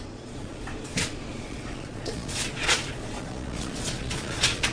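Steady low hum on a handheld microphone line, with a few short soft breath noises close to the microphone.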